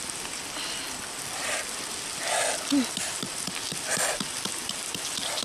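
A stone pounding salt and chili in a coconut-shell bowl: sharp, evenly spaced knocks, about four a second, starting about halfway in.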